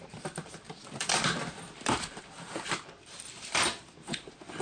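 A cardboard shipping box being cut and opened: packing tape slit and cardboard flaps handled, giving a few short scraping rips, the sharpest about two seconds in.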